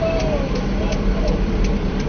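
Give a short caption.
Steady low rumble of a vehicle's engine and road noise while driving slowly along a road, with voices calling out in drawn-out tones a few times.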